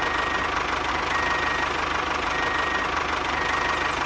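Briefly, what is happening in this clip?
A miniature model tractor's motor runs steadily with a high whine as the tractor drives over sand.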